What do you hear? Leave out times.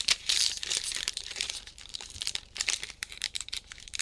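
Plastic cello-pack wrappers of 2021 Mosaic football trading cards being torn open and crinkled by hand. The crinkling comes in four spells with short quieter gaps between them.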